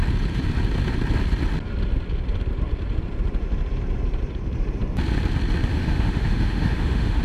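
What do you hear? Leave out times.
Zero ZR/F electric motorcycle cruising at about 75–80 mph: heavy wind rush and buffeting with tyre and road noise, over a faint steady whine from the electric motor and drive.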